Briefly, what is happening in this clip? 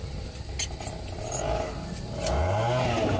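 A low rumble with a single sharp click.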